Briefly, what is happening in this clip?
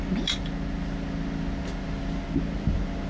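Tongue-and-groove pliers clicking and knocking in a boat's bilge as a piece of debris is fished out: a few sharp clicks.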